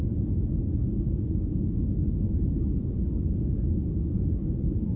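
Steady low rumble of a Boeing 737-800 in flight, its CFM56 engine and airflow noise heard from inside the passenger cabin.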